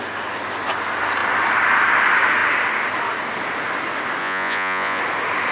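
A vehicle passing on the road, its tyre noise swelling to a peak about two seconds in and slowly fading away.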